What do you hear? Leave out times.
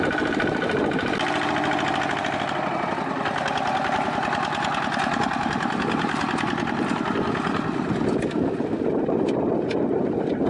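Kubota ZT155 two-wheel walking tractor's single-cylinder diesel engine running with a rapid, even firing beat.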